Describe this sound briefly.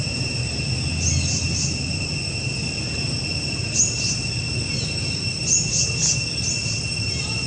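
Forest insects droning steadily at a high pitch.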